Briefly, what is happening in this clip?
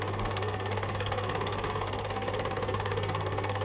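Cine film projector running steadily, its mechanism giving an even, unbroken whir over a constant low hum.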